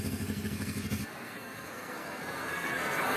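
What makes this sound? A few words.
car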